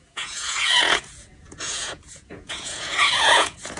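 A pen drawing on notebook paper: several separate scratchy strokes, each under a second, as the circles and lines of a number bond are drawn.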